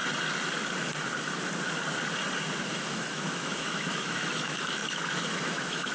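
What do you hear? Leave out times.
Shallow sea water lapping and sloshing close by, a steady wash with a few faint clicks.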